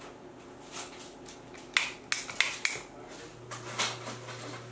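OXO cookie press worked on a metal baking sheet: a quick run of sharp clicks and knocks about two seconds in, and another knock about four seconds in, as the press is set on the pan and its lever squeezed.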